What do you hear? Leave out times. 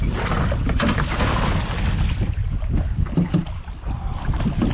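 Hooked redfish splashing and thrashing at the water's surface beside a small boat, under a steady rumble of wind on the microphone.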